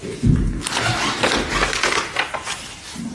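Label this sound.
book pages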